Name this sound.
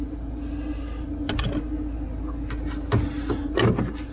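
cordless screwdriver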